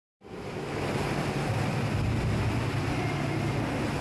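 Steady wash of water noise in an indoor swimming pool, with a low hum underneath, starting about half a second in.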